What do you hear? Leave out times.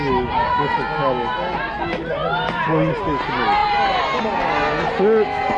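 Many overlapping voices of players and spectators calling out and chattering across a softball field, none of it clear speech.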